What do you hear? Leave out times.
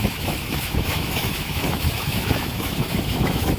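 Wind gusting on the microphone over a steady rush of water along the hull of a sailboat moving fast under sail.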